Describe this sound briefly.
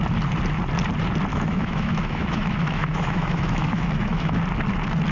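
Steady low wind rumble and tyre noise from riding an MS Energy X10 electric scooter, with a faint motor whine that rises and falls a few times as the speed changes, and a few light knocks from bumps in the road.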